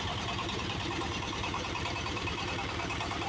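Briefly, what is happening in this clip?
Mini tractor's small diesel engine running steadily with a rapid, even knocking chug.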